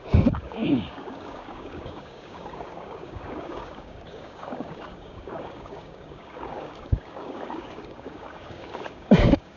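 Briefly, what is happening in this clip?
People wading through shallow river water, each stride sloshing and splashing.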